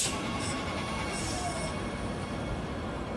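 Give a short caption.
Queensland Rail electric multiple-unit train running along a station platform with a steady rumble and faint wheel squeal.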